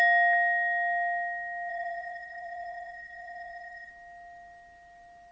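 A single struck bell note, ringing out and fading slowly with a gentle wavering over about six seconds.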